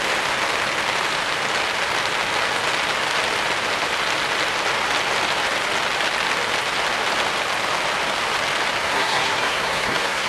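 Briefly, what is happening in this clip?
Steady rain: an even hiss.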